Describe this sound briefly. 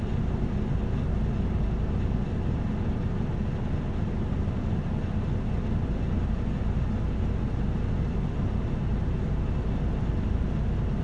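Running sound inside a Nissan Diesel KL-UA272KAM city bus: steady engine and road noise.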